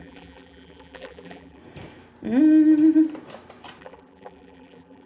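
A woman's held vocal sound, rising at first and then steady for about a second, roughly two and a half seconds in. Around it are light clicks and taps from a clear plastic plate as a piece of fried chicken is handled.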